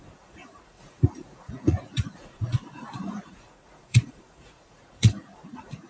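Computer mouse clicks: about half a dozen separate sharp clicks spread irregularly, the loudest about three and a half and five seconds in.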